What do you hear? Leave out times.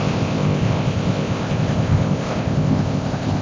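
Basaseachi Falls in full rainy-season flow: white water rushing steadily through a rock chute and pouring over the lip of the falls.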